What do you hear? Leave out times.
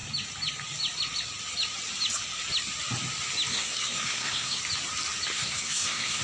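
Chickens clucking now and then over a steady high-pitched outdoor hiss full of short chirps.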